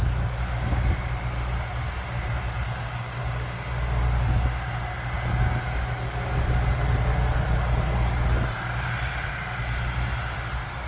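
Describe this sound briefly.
Twin-engine business jet taxiing, its engines giving a steady high whine over a low rumble that rises and falls.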